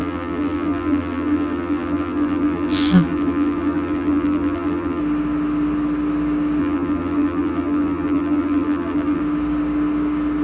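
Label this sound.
hum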